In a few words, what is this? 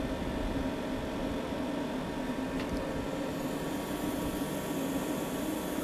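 CNC lathe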